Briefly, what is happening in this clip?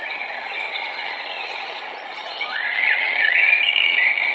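Songbirds singing in a forest.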